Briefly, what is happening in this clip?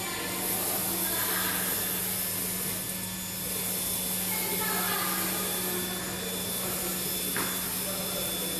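YD2513-R UV flatbed printer running while it prints ceramic tiles: a steady rushing whir from its fans and suction bed over a low hum, as the UV-lamp print carriage travels across the bed.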